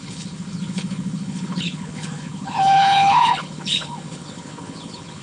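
Farmyard poultry: one drawn-out, steady-pitched call about two and a half seconds in, lasting about a second, followed by a short squeak, over a faint low hum.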